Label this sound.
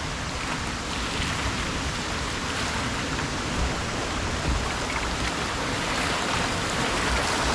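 rapids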